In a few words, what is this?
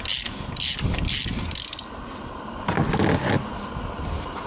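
ratchet wrench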